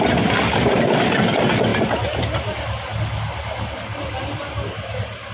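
Fired clay bricks clattering and knocking together as they land in a tractor trolley, a dense burst of clatter that dies away about two seconds in. Underneath, the Mahindra 585 DI XP Plus tractor's diesel engine idles steadily.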